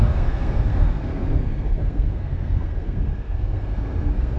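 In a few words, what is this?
car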